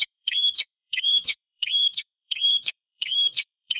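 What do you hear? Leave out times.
Prinia (prenjak) calling.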